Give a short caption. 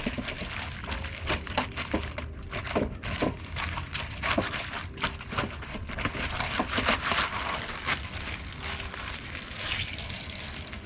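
Wet cloth being rubbed and squeezed in a metal basin of water: irregular sloshing and splashing.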